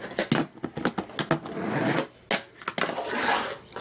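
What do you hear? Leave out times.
Tech Deck fingerboard being ridden: its small wheels roll on a hard surface, broken by frequent sharp clacks as the board is popped and lands.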